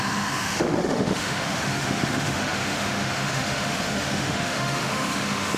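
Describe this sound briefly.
Tractor engine running steadily as it pulls and drives a Krone trailed mower through the field, with a steady high tone above the engine.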